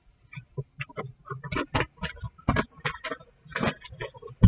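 Hands handling and pinning woven trouser fabric: irregular ticks and rustles, a few a second and unevenly spaced.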